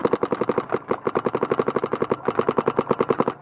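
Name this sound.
paintball marker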